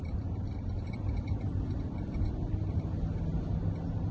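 Steady low road and engine noise inside a moving vehicle's cabin, with a faint steady hum coming in about three seconds in.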